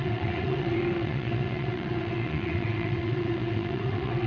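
Bangalore metro train running at speed, heard from inside the carriage: a steady rumble with a constant low whine running through it.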